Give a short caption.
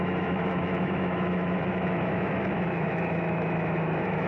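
Triumph Street Triple's three-cylinder engine cruising at a steady speed, a loud, even engine note.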